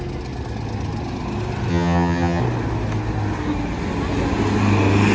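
A road vehicle's engine running close by, a steady low hum that grows louder over the few seconds, with a rise of road noise near the end.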